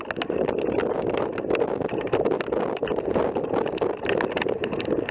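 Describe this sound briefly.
Wind buffeting the microphone: a steady rush with rapid, irregular crackling clicks.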